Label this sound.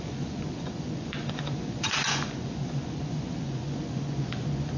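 camera shutter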